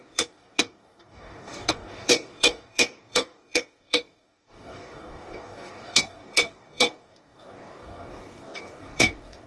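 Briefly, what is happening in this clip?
Hand hammer striking 1/2 inch rebar on an anvil: about fifteen sharp metal-on-metal blows in quick runs of four, seven and three.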